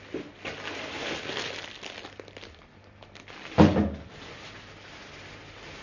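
Thin plastic packaging crinkling as a bagged pack of bread rolls is handled, with a single loud thump about three and a half seconds in.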